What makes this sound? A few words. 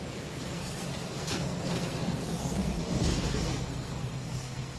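RC car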